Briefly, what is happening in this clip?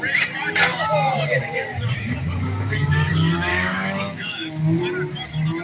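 Demolition derby car engines running and revving in the arena, under a constant layer of crowd voices.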